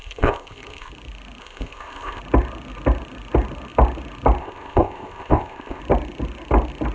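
Steel bench vise being cranked by its handle: a regular metallic click about twice a second as the handle turns.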